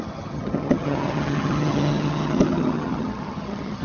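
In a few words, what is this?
car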